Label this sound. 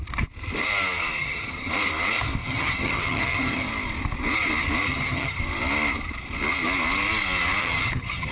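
motorcycle engine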